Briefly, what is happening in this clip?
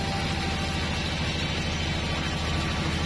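Horizontal band sawmill running steadily as its blade cuts lengthwise through a large forked log: a steady low drone with an even hiss of cutting above it.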